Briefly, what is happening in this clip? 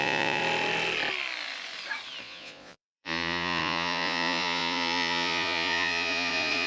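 SKIL corded jigsaw cutting through a fiberglass bus roof.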